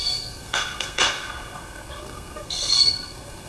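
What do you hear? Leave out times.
Burning embers crackling.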